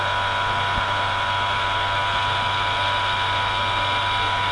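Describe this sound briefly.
Electric vacuum pump running steadily with a low hum as it draws the air out of the chamber.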